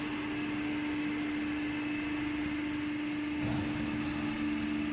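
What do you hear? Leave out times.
Hydraulic power pack driving a Hydroman hydraulic cutterhead that spins unloaded in the air.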